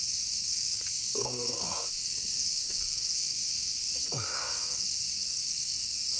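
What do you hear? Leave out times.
Loud, steady drone of cicadas in midsummer woods. Over it, birds call.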